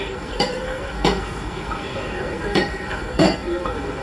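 Coloured water poured from a glass measuring jug into a drinking glass, with several sharp glass clinks as glass touches glass, the loudest near the end.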